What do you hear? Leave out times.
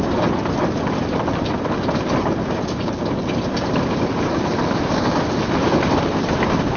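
Steady rain, an even hiss with scattered drop ticks.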